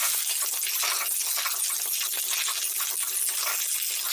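Okra sizzling as it sautés in hot mustard oil in an iron kadhai, with a steel spatula scraping and clinking against the pan as it is stirred.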